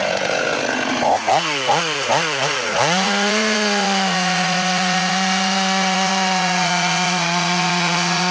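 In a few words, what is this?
chainsaw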